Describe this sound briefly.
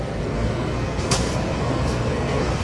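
A boat engine drones steadily and loudly.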